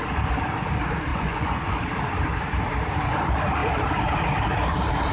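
Muddy mountain river pouring over a broad weir-like ledge of a waterfall: a steady, very noisy rushing of water, its hiss growing brighter about four seconds in.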